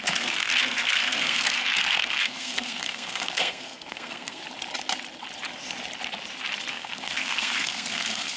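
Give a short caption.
Mountain bike tyres rolling fast over a dry dirt singletrack, heard from a camera on the seat post: a steady crackling hiss with scattered knocks and rattles from the bike going over bumps.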